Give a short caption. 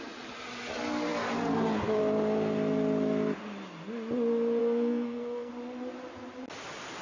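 Hill-climb race car engines at full throttle, revving up and dropping sharply at gear changes, across a few spliced clips.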